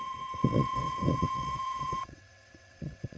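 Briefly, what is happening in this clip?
NOAA Weather Radio warning alarm tone (the 1050 Hz tone) played through a radio receiver.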